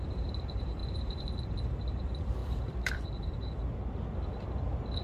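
Steady low background rumble, with a faint high, pulsing chirp over it and one sharp click about two and a half seconds in.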